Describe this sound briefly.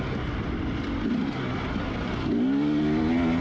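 2018 Husqvarna TX300 two-stroke single-cylinder dirt bike engine under hard riding, revving up and down continually through the throttle and gear changes.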